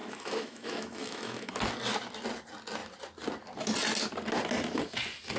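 Doll box packaging being handled: rustling and crinkling of cardboard and plastic, with scattered sharp clicks and snaps, most of them about three and a half to four and a half seconds in.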